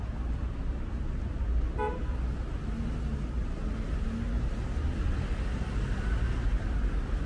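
City street traffic making a steady low rumble, with one short vehicle horn toot about one and a half seconds in.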